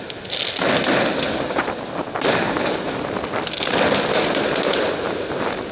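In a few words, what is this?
fireworks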